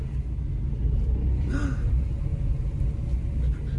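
Steady low road and engine rumble of a car driving, heard from inside the cabin. A short, faint sound comes a little before halfway through.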